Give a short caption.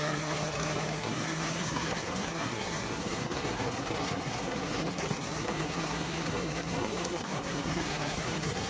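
BMW S1000R's inline-four engine running at a steady road speed, its pitch drifting gently up and down with the throttle, mixed with heavy wind noise on the microphone.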